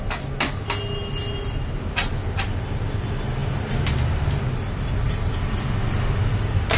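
Scattered sharp clicks and knocks of plastic and metal parts being handled inside an opened Xerox WorkCentre photocopier, over a steady low hum.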